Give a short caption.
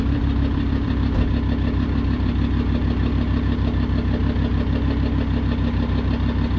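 Jeep Grand Cherokee WJ's 2.7 CRD five-cylinder common-rail diesel firing up and settling into a steady idle on a test start after its injectors were refitted with 3D-printed injector seals.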